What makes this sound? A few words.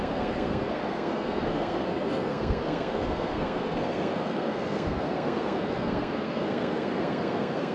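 river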